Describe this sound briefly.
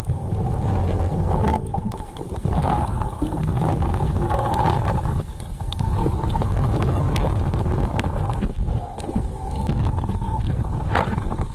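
Steady low underwater rumble from a GoPro camera held underwater, with water swirling around the housing and many short crackles and clicks from bubbles and water movement.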